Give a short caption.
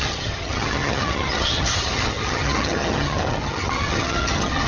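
Diesel engine of a Heil Mini Rapid Rail garbage truck revved repeatedly in neutral, its pitch climbing and dropping with each rev over a heavy low rumble.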